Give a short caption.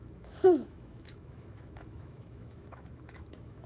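A young child chewing a mouthful of sushi, with small wet mouth clicks and smacks scattered throughout.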